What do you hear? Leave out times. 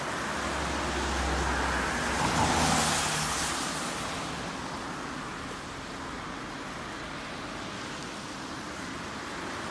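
A car passing on a wet road.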